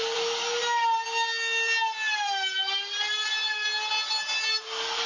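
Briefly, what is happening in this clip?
Electric trim router routing a profile along the edge of a plywood board.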